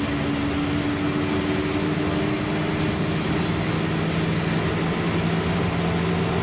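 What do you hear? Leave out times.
Mercedes-Benz OM 904 LA four-cylinder turbo diesel of an OF-1418 bus pulling away and accelerating through the gears.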